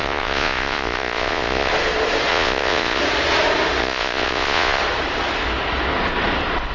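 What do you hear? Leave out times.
Boeing 747-400 airliner touching down and rolling out on the runway, its four General Electric turbofan engines running with a loud, steady jet noise.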